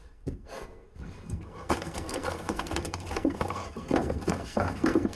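Rummaging through an office desk and its drawers: a busy, irregular clatter and knocking of objects being shifted, starting about one and a half seconds in.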